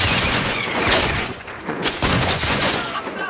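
Flintlock musket gunfire in an uneven run of about half a dozen sharp shots over four seconds.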